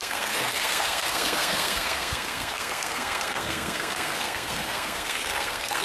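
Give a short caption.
Water trickling and lapping at the shoreline, a steady watery hiss.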